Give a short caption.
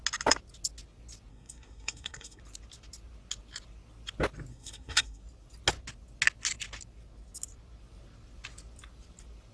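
Clicking, tapping and clinking of small hardware and a screwdriver as an RC truck kit chassis is put together by hand, with scattered sharp taps as the parts and frame rails are handled and set down.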